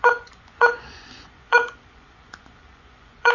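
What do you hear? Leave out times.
Keypad beeps of an Itelco IT2500 mobile phone as its menu keys are pressed: eight short beeps of the same pitch at uneven intervals.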